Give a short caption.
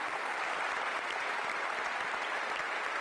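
Large audience applauding: the clapping starts suddenly just after a spoken "thank you" and continues steadily and loudly.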